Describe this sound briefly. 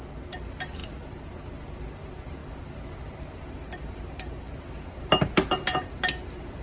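A metal spoon clinking against a bowl and serving dish as sliced strawberries are spooned over cake.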